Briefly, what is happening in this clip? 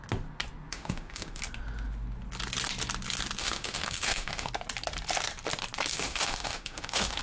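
Plastic wrappers of basketball trading-card rack packs crinkling and being torn open by hand, in bursts with quieter stretches between.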